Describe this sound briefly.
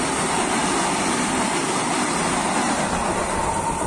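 Vande Bharat Express electric trainset's coaches running past close by.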